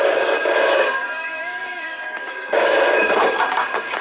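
A telephone ringing twice, with a second-long ring at the start and another near the end.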